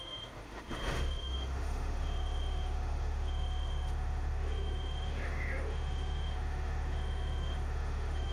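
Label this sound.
truck engine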